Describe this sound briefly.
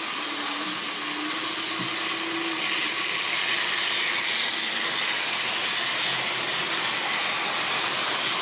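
Model railway locomotive running on sectional track, its small electric motor and wheels making a steady whirring rumble.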